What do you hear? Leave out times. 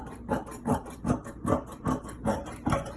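Scissors cutting through lightweight stretch fabric.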